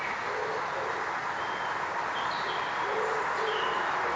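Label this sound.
bird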